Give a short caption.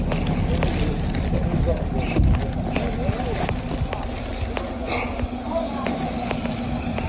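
Outdoor street noise picked up by a handheld phone: wind rumbling on the microphone over a steady vehicle engine hum.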